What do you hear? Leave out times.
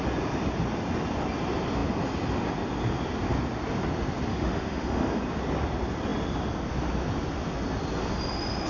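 New York City Subway R62A train pulling into an underground station and slowing, its wheels and running gear making a loud, steady noise on the rails as the cars pass.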